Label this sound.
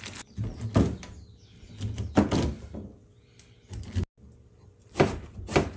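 knife chopping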